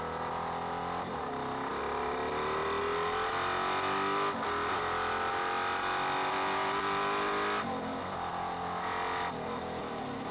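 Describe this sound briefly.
BMW R100 sidecar outfit's big-bore air-cooled flat-twin engine at racing revs, heard from on board. Its pitch climbs and falls with the throttle through the bends, broken by short dips at several gear changes.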